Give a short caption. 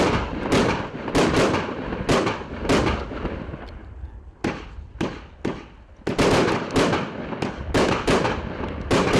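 RIAKEO 1.4G consumer firework (JLP2304) firing a long rapid series of shots, with sharp bangs following one another in quick succession.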